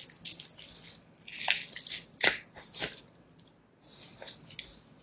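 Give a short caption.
Knife cutting and scraping fat and sinew from a block of Kuroge Wagyu beef knuckle, in irregular crisp strokes.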